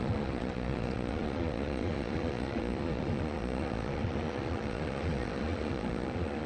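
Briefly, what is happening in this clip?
Boeing 737-800's CFM56 jet engines at low taxi power, heard from a distance as a steady rumble with a faint steady hum.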